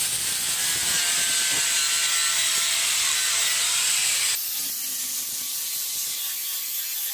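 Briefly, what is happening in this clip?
Electric angle grinder running with an abrasive disc ground against the steel edge of a forged curved knife blade: a steady motor whine under loud hissing grinding noise.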